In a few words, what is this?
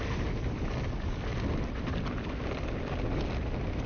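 wind noise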